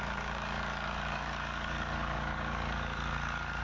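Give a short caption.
Walk-behind tractor's engine running steadily under load while it drives a rotary tiller through the soil.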